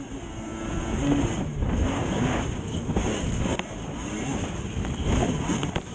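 Yamaha WaveBlaster personal watercraft's two-stroke engine running hard under racing throttle, its pitch rising and falling as the hull skips over chop, with water spray and wind rushing past.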